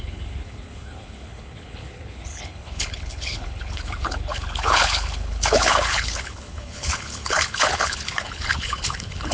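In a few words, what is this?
birds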